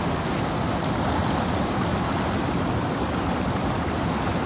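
A small stream flowing close by: a steady, even rush of water.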